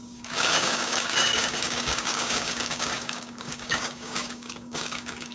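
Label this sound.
plastic bag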